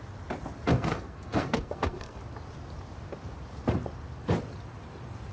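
Car doors being opened and shut: a series of short thuds, some in quick pairs, over a steady low hum.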